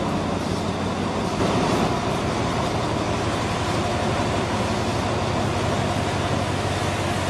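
Diesel-electric locomotive with its engine running in a steady drone as it rolls slowly along the platform.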